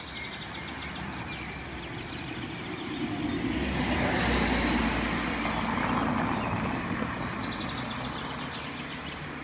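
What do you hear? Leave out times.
Small birds chirping and singing in short bursts.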